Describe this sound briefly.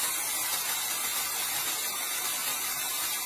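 Large log band saw mill ripping lengthwise through a squared timber log.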